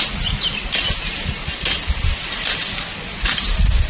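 A series of five sharp clicks or snaps, roughly one every second, over faint outdoor background, with a low rumble near the end.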